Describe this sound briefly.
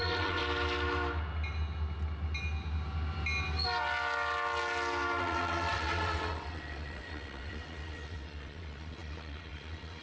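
Locomotive air horn blowing the grade-crossing signal, long, long, short, long, over the rumble of a train that grows louder, passes, and fades after the last blast.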